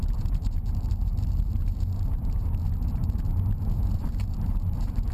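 Chevrolet Omega's 3.8-litre V6 engine and road noise heard from inside the cabin as the car drives along: a steady low rumble.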